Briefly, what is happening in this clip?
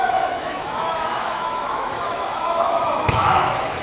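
Sound of an indoor volleyball match echoing in a gym: a ball bouncing and being hit on the hardwood court, with a few sharp knocks among the voices of players and spectators.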